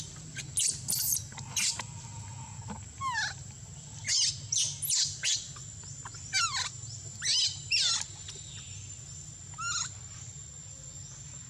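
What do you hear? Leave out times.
Baby macaque crying.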